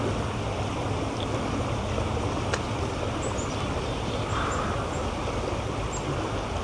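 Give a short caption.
Steady rush of flowing river water, with a few faint high chirps scattered through it.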